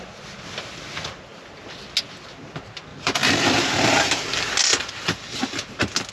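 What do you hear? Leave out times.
A cardboard box being opened and handled by hand: irregular scrapes, rustles and knocks of the flaps and packaging.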